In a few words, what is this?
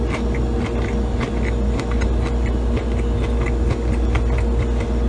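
chewing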